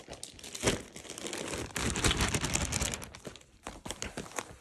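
Plastic zip-top bag crinkling as it is opened and handled, a dense crackle heaviest in the middle, with one sharp crack about a second in.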